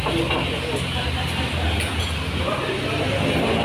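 Dining-room background: indistinct chatter of diners over a steady low rumble.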